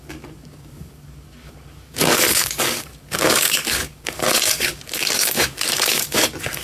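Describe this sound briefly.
Slime being handled. First it is pressed and pulled through a metal wire-mesh grill, giving bursts of sticky crackling.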